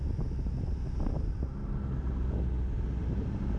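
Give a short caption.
Snowmobile engine running under way, its pitch rising and falling with the throttle, with wind buffeting the microphone and a few short knocks as the sled rides over the trail.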